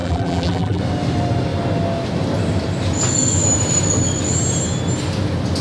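Inside a C751C metro train coming to a halt at a platform: a steady low running hum, with a faint falling whine from the drive that dies away in the first two seconds. A thin high-pitched whine starts about three seconds in and lasts nearly two seconds.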